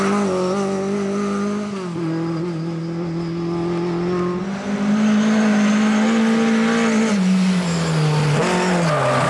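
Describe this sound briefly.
Lada 2107 rally car's four-cylinder engine at full throttle, its note climbing through each gear and dropping sharply on lifts and gear changes, again and again.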